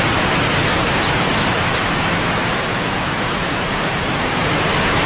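Waterfall cascading over a series of rock ledges: a steady, even rush of falling water.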